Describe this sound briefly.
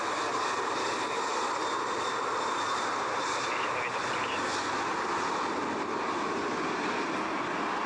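Boeing 737 jet engines spooling up for takeoff.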